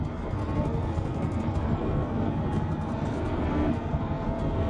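Elevated train running, heard from on board: a steady low rumble with a thin motor whine that slides a little lower about halfway through.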